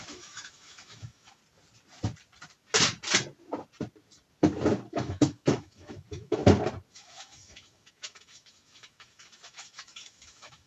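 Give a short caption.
An irregular run of knocks, clicks and rustles from rubber stamps and their storage box being rummaged through and handled.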